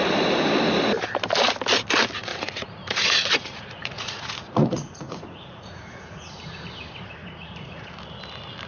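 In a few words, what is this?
camp stove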